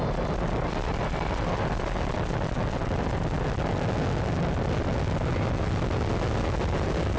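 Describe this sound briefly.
Soyuz rocket engines during ascent: a loud, steady, rumbling noise heavy in the low end, with crowd voices mixed in.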